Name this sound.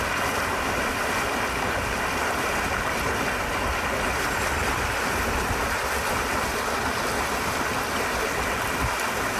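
rushing water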